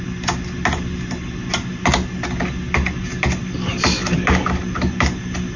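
Light, irregular clicks of a probe stick tapping on the solder joints and components inside a powered Fender 5G9 Tremolux clone's chassis, over a faint steady hum. It is a tap test for bad solder joints, and the joints hold up without crackling.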